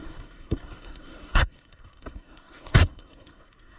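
Handling noises on an inflatable paddleboard as a landed olive flounder and a metal clip fish stringer are dealt with: light clicks and rustling, with two sharp knocks about a second and a half apart.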